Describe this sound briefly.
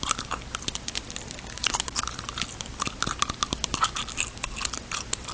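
Acrylic fingernail clicking and scraping against teeth, close to an earphone microphone, in a dense, fast run of small sharp clicks that goes on without a break.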